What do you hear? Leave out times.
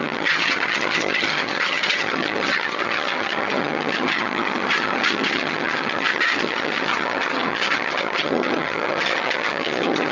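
Suzuki Ignis Sport rally car's 1.5-litre four-cylinder engine running hard at high revs, heard from inside the stripped cabin. Gravel clatters against the underside throughout.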